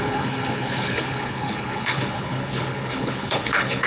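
Steady mechanical hum of ventilation or air conditioning inside a race hauler, with thin whining tones. A sharp click comes about two seconds in, and a couple of knocks come near the end.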